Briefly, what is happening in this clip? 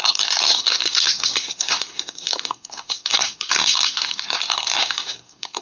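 Plastic snack wrappers crinkling and tearing as they are opened and handled by hand, in several bursts of crackling with quiet pauses between.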